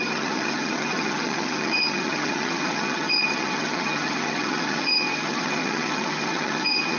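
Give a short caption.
BM18-2S diode laser hair removal machine running with a steady hum from its cooling system.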